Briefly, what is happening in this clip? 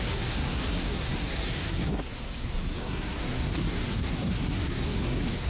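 Loud, steady rush of water pouring over a dam spillway into the churning pool below.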